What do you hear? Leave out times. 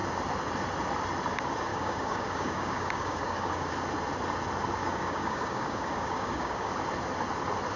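Water rushing loudly.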